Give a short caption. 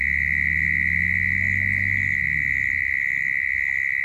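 Night insects, crickets, trilling on one continuous high, steady note.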